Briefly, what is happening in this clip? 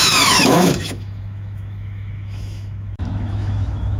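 Cordless drill driving screws through a jig into wooden deck boards.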